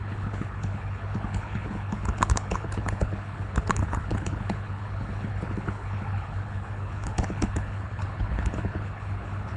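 Computer keyboard being typed on in short bursts of key clicks, over a steady low hum.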